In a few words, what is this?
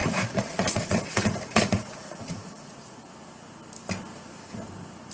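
stirring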